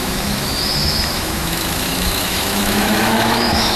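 A motor vehicle's engine hum over a low rumble, growing louder about three seconds in, with one short knock near the end.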